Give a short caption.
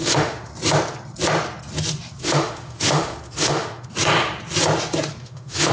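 Chef's knife shredding red cabbage on a cutting board: a few scattered cuts.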